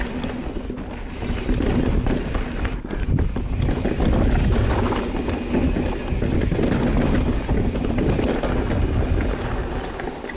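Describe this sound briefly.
Mountain bike riding down a rough, rocky trail: tyres running over dirt and rock, the rear hub's ratchet clicking while coasting, and rattling from the bike, with louder jolts a few times.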